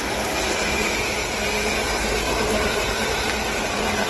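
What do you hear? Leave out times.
Model English Electric Type 4 diesel locomotive running along garden railway track, its twin can motors whirring with a steady low hum over the sound of the wheels on the rails.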